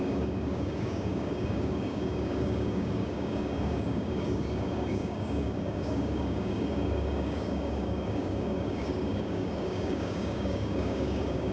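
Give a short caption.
Singapore MRT train running along the track, heard from inside the passenger carriage: a steady rumble with a constant high-pitched whine.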